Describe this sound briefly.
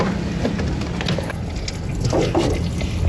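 Scattered sharp clicks and knocks from hands working on car engine parts during an oil change, over a low steady hum.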